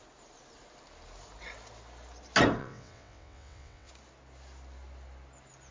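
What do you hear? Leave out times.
Long iron pry bar jabbed and levered against the base of a corrugated-metal shed wall: three sharp knocks.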